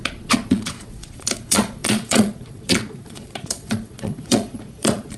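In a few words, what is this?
slime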